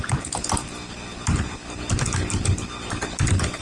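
Typing on a computer keyboard: a quick run of key clicks, with two louder keystrokes about one and a half seconds in and near the end.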